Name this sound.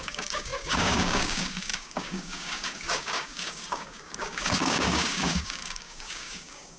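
dove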